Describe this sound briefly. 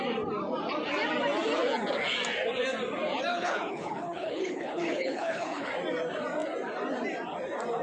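Many people talking over one another at once: continuous crowd chatter.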